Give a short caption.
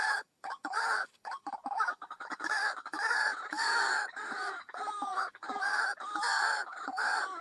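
White-breasted waterhen calling.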